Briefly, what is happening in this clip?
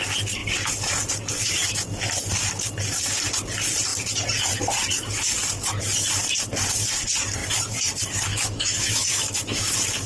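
Hands kneading wet raw ground-meat köfte mixture in a glass bowl: soft, irregular squelching and squishing, with quick small clicks.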